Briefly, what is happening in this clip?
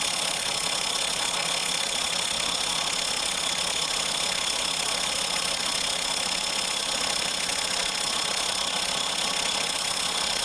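Milwaukee M18 2763 half-inch cordless impact wrench hammering steadily on a 1-inch bolt torqued to about 1,000 ft-lbs, failing to break it loose.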